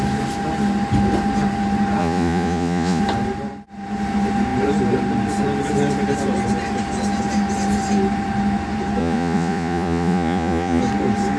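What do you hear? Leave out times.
Steady high whine over a low hum inside a city bus passenger compartment.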